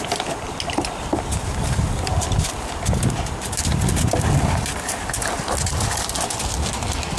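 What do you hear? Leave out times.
Hoofbeats of a Belgian Warmblood horse being ridden on sand arena footing.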